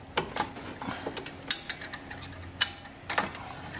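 Irregular clicks, creaks and metallic knocks of parts being handled and worked loose by hand in a truck's engine bay, with a faint low hum for a moment around the middle.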